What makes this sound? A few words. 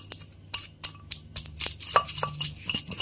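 mortar and pestle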